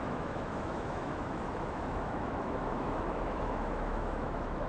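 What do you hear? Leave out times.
Steady city street traffic noise from cars passing on the adjacent road, swelling and easing gently.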